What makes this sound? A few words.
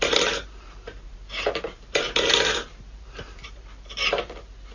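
metal bowl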